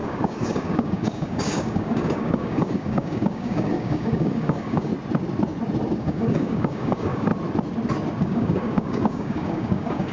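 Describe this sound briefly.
Southeastern electric multiple-unit train accelerating past the platform: its traction motors whine in several pitches that rise together as it gathers speed.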